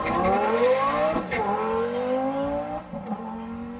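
A car engine accelerating hard, its revs climbing, dropping at an upshift about one and a half seconds in, then climbing again before fading away.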